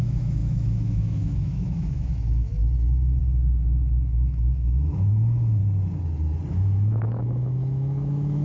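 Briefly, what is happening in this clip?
GTM supercar's engine heard from inside the cabin while driving. Its note climbs and falls with the throttle.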